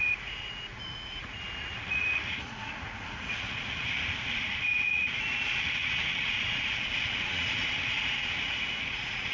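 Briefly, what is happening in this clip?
Paragliding variometer beeping, short tones whose pitch steps up and down from beep to beep, signalling rising air. Wind rushes steadily over the microphone underneath.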